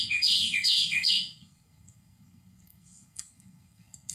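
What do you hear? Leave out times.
Close-up chewing of flatbread, with soft mouth clicks and crackles off and on throughout.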